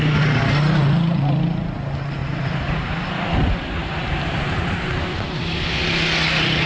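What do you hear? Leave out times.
Motor traffic on a road.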